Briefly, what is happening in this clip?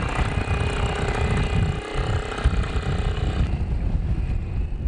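Small outboard motor on an inflatable dinghy running as the dinghy pulls away.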